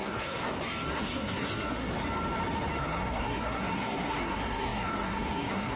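Freight train of cement tank wagons rolling past at a level crossing: a steady rumble of wheels on the rails with some clacking. The crossing's warning bell rings a short repeating tone about one and a half times a second. A steady high tone joins about two seconds in.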